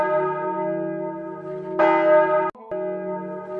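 A bell tolling, struck twice about two seconds apart, each stroke ringing on and slowly fading. The ringing cuts out for an instant about two and a half seconds in.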